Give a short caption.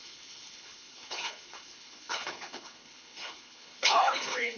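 Green beans sautéing in an aluminum pot, a steady sizzle that slowly grows louder. Metal tongs knock against the pot now and then.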